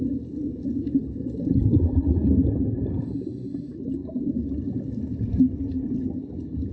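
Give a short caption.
Underwater sound of scuba divers breathing through regulators, heard muffled through a camera housing.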